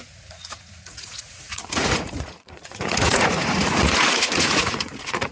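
Plastic tarpaulin rustling and crinkling close to the microphone, with a dull thump about three and a half seconds in.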